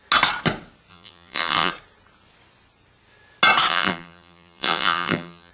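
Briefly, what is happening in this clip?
Small stainless-steel toy pots and a metal utensil clinking against each other, in six short bursts, several of them quick double clinks.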